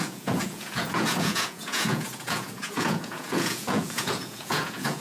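Footsteps and scuffing of several people walking across a stage: a run of soft knocks about twice a second.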